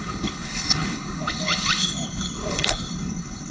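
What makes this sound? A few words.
animal calls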